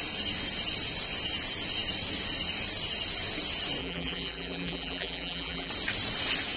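Night insect chorus of crickets: a steady high-pitched trill, with a second insect chirping faintly about once a second.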